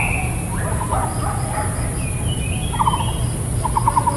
Hualong Ln., Yuchi Township - Bird calls
Bird sounds
Zoom H2n MS+XY